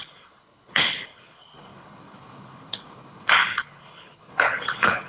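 About five short, sharp scrapes and taps from handling food and utensils on a kitchen counter, with silence between them.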